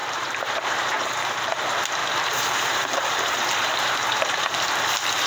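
Pieces of village chicken sizzling in hot oil with fried aromatics, a steady crackling sizzle that grows louder about half a second in and then holds.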